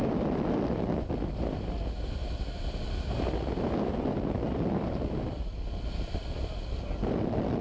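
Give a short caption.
Wind rushing over the microphone of a camera mounted on a hang glider in flight: a loud, steady low rumble that swells and eases.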